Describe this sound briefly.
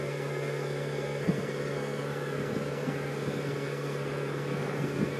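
Boom lift's engine running steadily at one speed, with a few light knocks.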